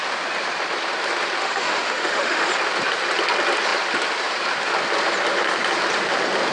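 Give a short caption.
Heavy storm rain pouring down, a steady dense hiss.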